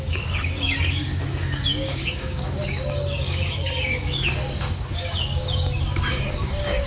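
Many birds chirping and calling at once, with a steady low rumble underneath.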